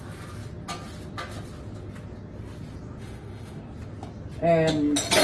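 Kitchen handling sounds: a few soft clicks and knocks in the first second or so, then a short, loud rustling clatter near the end.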